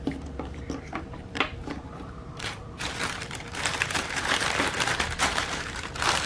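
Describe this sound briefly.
Clear plastic bags crinkling as they are handled.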